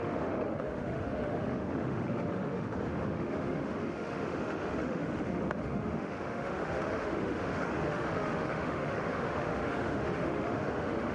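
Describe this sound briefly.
Helicopter in flight heard from aboard: a loud, steady rush of engine and rotor noise mixed with wind buffeting the microphone.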